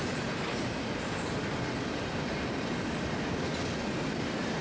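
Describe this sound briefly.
Freight train cars rolling past at a steady speed: a continuous rumble of wheels on rail, with wheels clicking over rail joints.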